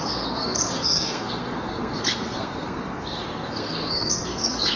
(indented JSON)
{
  "title": "Contención Island Day 55 outer northeast - Walking to the sounds of Contención Island Day 55 Sunday February 28th",
  "date": "2021-02-28 07:28:00",
  "description": "The Poplars Roseworth Avenue The Grove Moor Road North St Nicholas Avenue Rectory Grove Church Road Church Lane\nSparrow chatter\nacross small front gardens\nbehind low walls\nCars parked\non the south side of the lane\na lone walker passes by\nLost mortar below roof tiles\na sparrow flies to the hole",
  "latitude": "55.01",
  "longitude": "-1.61",
  "altitude": "57",
  "timezone": "Europe/London"
}